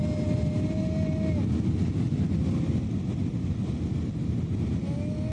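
Steady low roar of jet airliner cabin noise, the engines and airflow heard from a seat over the wing during descent. A thin, drawn-out higher tone sounds near the start and again near the end.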